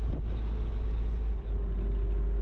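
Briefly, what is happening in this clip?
Willys flat-fender Jeep's four-cylinder engine running steadily under way, with wind buffeting the microphone.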